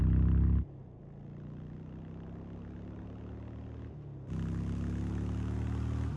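Harley-Davidson Freewheeler trike's Milwaukee-Eight 114 V-twin engine running at steady revs. It drops to a much quieter level about half a second in and comes back up loud about four seconds in.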